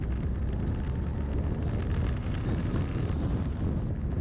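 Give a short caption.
Wind rushing over the microphone of a Kawasaki 1400 Concours riding at a steady road speed, a loud, even roar, with the bike's inline-four engine and tyre noise underneath.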